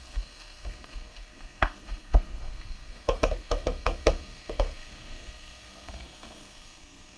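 Ground beef sizzling steadily as it browns in a frying pan, with a meat chopper scraping and tapping against the pan: a couple of taps a little after one and a half seconds in, then a quick run of about six taps around three and a half seconds in.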